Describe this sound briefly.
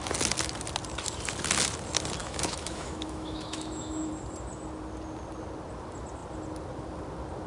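Footsteps crunching and crackling on dry leaf litter and twigs, with coat fabric rustling, as a person steps up to a tree and kneels.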